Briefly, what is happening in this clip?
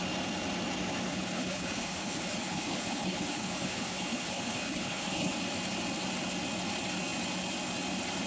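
Turbofan engines of an Embraer ERJ-145 regional jet (Rolls-Royce AE 3007) running with a steady high whine over a continuous jet rush.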